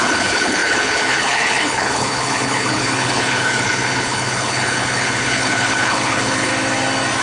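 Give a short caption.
Electric wood board band saw machine running and sawing boards fed in by its conveyor, with a steady low hum and a steady whine.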